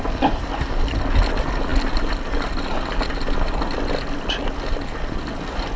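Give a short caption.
Buffalo Charger bicycle rolling over a rough dirt track, its tyres on the dirt under steady noise.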